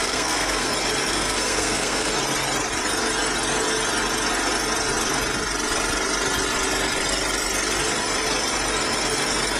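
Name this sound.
machine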